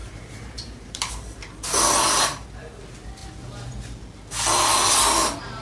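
Aerosol deodorant can spraying in two short hissing bursts, one a little over one and a half seconds in and a longer one about four and a half seconds in, with a faint click before them.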